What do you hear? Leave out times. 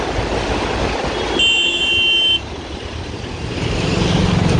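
Steady rushing noise of road traffic and wind, with the floodwater beneath, broken by short vehicle horn toots several times.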